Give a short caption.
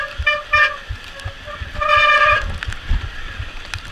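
Wet disc brakes on a Trek Slash 8 mountain bike squealing as the rider brakes on the descent.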